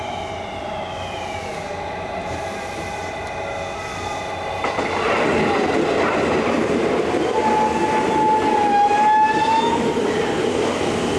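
JR West 223-series electric train braking into a station: its inverter motor whine falls steadily in pitch as it slows, then the rumble of the wheels grows louder as the cars run past close by. A high squeal, most likely from the brakes, lasts about two seconds as the train comes to a stop.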